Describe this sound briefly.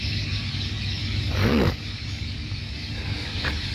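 A huge flock of rose-ringed (ringneck) parakeets chirping together: a dense, unbroken chatter of many high, short calls.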